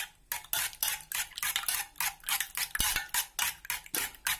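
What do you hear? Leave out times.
A spoon beating eggs in an aluminium pot.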